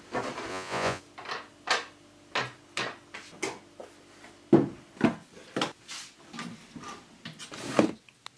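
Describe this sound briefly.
Kitchen tap running into a sink.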